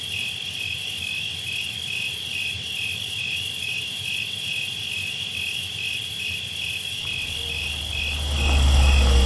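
Crickets chirping steadily in a pulsing chorus. About seven seconds in, a car engine's low rumble rises and grows louder as it approaches.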